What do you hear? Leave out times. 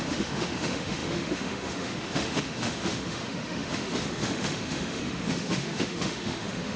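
Freight cars of a long mixed train rolling past: a steady rumble of steel wheels on rail, with repeated clicks as the wheels pass over rail joints.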